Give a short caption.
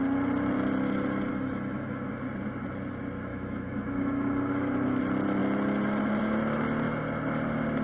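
Triumph Tiger Sport's three-cylinder engine, heard from on board while riding, revving up and easing off again and again, its pitch rising and falling several times as it accelerates and slows.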